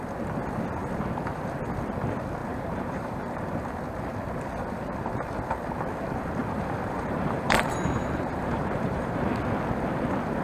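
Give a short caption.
Steady wind and tyre noise of a single-speed bicycle riding on asphalt, heard through a handlebar-mounted action camera.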